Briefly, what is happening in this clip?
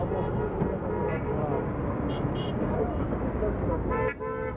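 Busy street traffic: a steady rumble of engines with car horns honking now and then.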